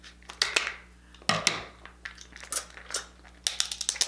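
Cooked king crab leg shell being cracked and pulled apart by hand: a series of irregular sharp cracks and crunchy snaps.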